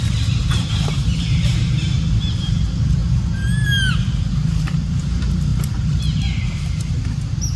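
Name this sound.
monkey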